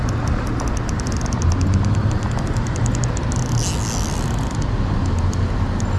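Shimano Aldebaran BFS baitcasting reel clicking rapidly and faintly while a hooked channel catfish is fought on 4-pound line, over a steady low background rumble.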